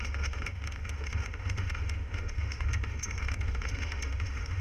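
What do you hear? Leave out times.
Wind buffeting the camera's microphone and water rushing along the hull of a sailboat under sail, with many light clicking rattles.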